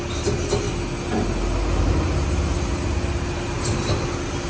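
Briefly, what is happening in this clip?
Wheel balancing machine with a car wheel on its shaft being turned and stopped by hand, over a steady hum.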